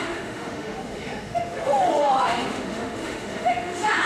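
A handler's shouted calls mixed with a dog's excited barks during an agility run: a few short calls, the loudest falling in pitch about two seconds in.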